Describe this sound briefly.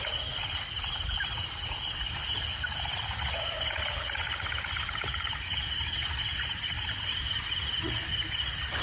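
Night chorus of insects, crickets chirring steadily and high-pitched, with a frog giving short pulsed calls now and then.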